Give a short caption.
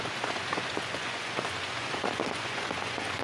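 Light rain falling on forest leaves.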